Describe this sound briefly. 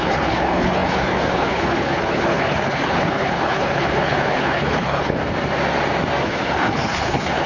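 TH3501 diesel railcar heard from inside the cabin as it pulls away: a steady engine drone and running noise on the rails.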